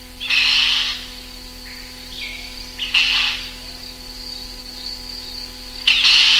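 Spotted catbird, the northern race of the green catbird, calling: three harsh calls about half a second each, roughly three seconds apart, with fainter short calls between. Under them run a steady high insect drone and the low hum of an old cassette recording.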